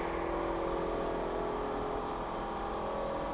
Museum of Contemporary Art, Zagreb, Croatia - acousmatic noise